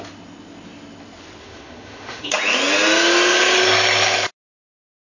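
Fagor electric hand mixer switched on about halfway in, its motor whine rising as it spins up, then running steadily as the beaters whisk eggs and sugar in a glass bowl. The sound cuts off abruptly about a second before the end.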